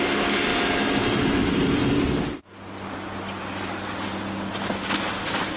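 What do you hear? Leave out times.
Sterndrive sports cruiser's MerCruiser 5.0 MPI V8 running at speed, with the rush of water and spray off the hull.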